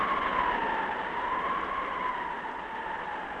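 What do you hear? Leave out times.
A wailing, siren-like tone that rises and falls slowly around one pitch over a steady hiss, starting abruptly.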